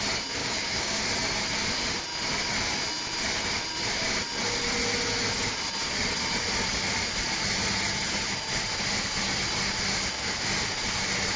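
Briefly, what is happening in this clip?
Detroit Diesel Series 60 inline-six diesel running loud and steady at full throttle under dynamometer load, with a steady high whine over the noise. The engine is being pulled down slowly from about 2100 to 1700 rpm while making close to 600 hp.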